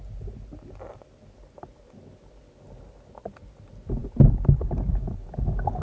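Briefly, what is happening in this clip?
Muffled water noise heard through an underwater camera.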